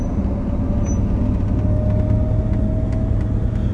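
Car engine and road noise heard from inside a moving car's cabin. It is a steady low rumble with a faint tone that rises slightly in pitch as the car drives along.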